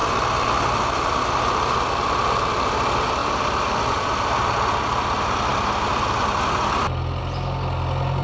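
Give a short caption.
Tractor running as it pulls a round baler through the hay, a steady mechanical noise.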